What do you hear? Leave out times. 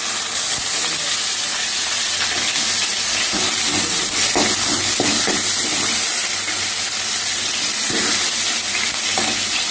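Crushed ginger, curry leaves and dried red chillies sizzling steadily in hot oil in a metal wok. A metal ladle stirs them, with scattered clicks and scrapes against the pan.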